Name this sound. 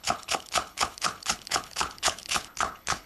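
knife chopping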